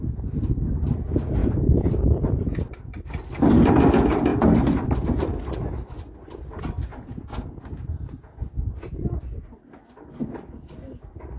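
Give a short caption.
Horses and mules shifting in a stock trailer, with scattered knocks of hooves and bodies against the trailer.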